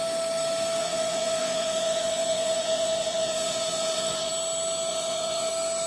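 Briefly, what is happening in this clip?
Portable carpet shampooer running steadily.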